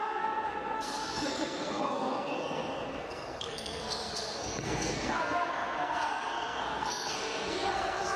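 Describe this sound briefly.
Futsal play echoing in a large sports hall: the ball being kicked and bouncing on the wooden floor, with players calling and shouting throughout.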